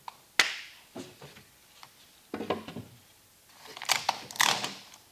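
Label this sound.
cordless drill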